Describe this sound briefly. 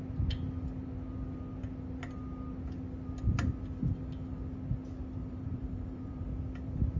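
A steady low hum with rumble beneath it, broken by scattered clicks and knocks.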